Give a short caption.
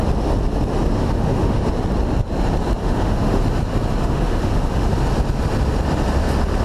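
Steady wind rush on the microphone of a moving Honda XRE300 dual-sport motorcycle, with the bike's single-cylinder engine running under it at a constant pace. The sound is loud throughout.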